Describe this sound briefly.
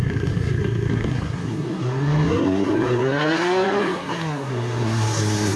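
Volkswagen Golf 7 R's turbocharged four-cylinder through a decatted Armytrix exhaust.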